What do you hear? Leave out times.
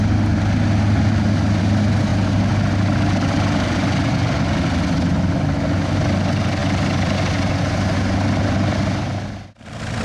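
Single-engine hovercraft running steadily, its engine, lift fan and twin propellers making a continuous noise with a strong low hum.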